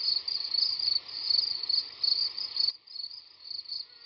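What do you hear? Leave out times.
Crickets chirping steadily at a high pitch.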